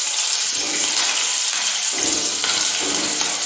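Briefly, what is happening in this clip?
Rice oil sizzling in a small nonstick frying pan as garlic, cumin seeds and green chillies fry, stirred with a silicone spatula.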